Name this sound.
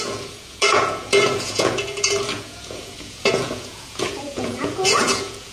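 spoon stirring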